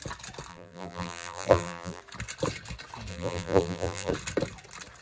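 Labrador retriever eating dry kibble from a plastic slow-feeder bowl: irregular crunching and chewing, a few sharp bites a second.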